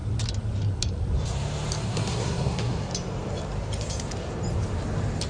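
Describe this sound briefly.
Scattered light clicks and rattles of hands handling parts close to the microphone, over a steady low rumble.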